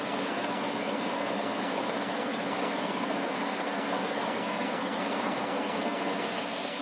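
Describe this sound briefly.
Engine-driven sawmill with a 60-inch circular blade running steadily while a wooden plank is fed through it, ripping it into thin one-inch boards.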